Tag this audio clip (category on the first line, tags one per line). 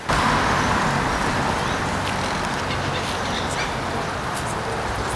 Soundscapes > Nature
Collserola
CotorretaPitgris
Nature